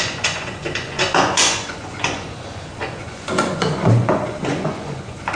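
Irregular clicks and knocks from a hand tool working on the wooden cabinet and cast-iron treadle frame of an old Singer sewing-machine stand during reassembly. The loudest knock comes a little past the middle.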